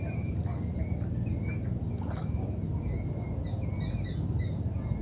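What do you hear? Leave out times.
Birds calling.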